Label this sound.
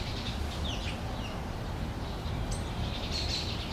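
bird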